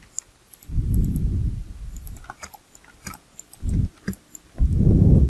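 Computer mouse clicking now and then while brush strokes are drawn, with four low, muffled puffs on the microphone, each under a second long; the puffs are the loudest sounds.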